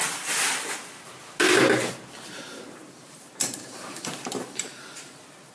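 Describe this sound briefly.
Metal clattering and scraping around a metal lathe.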